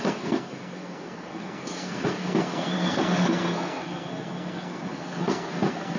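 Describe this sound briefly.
Amtrak Pacific Surfliner bi-level passenger cars rolling slowly out of the station past the platform, their wheels clicking over rail joints in uneven clusters over a steady low hum.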